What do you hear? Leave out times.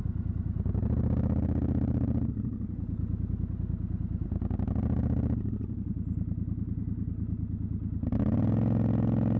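Triumph Scrambler 1200 XC's parallel-twin engine running through city riding.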